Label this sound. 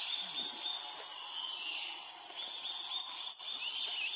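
parrot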